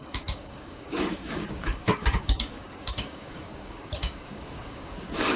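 Computer mouse and keyboard clicks: about ten sharp, short clicks scattered through, several in quick pairs, with two softer, longer rustles about a second in and near the end.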